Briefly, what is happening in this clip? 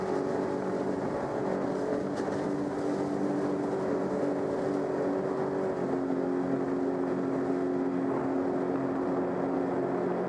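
Sea-Doo GTX 155 jet ski running at speed, its engine note holding steady.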